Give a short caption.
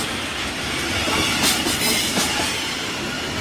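Container wagons of a long JR freight train passing at close range, wheels clattering over the rail joints. Several brief high-pitched wheel squeals come through now and then.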